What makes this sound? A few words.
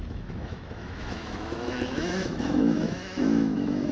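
engine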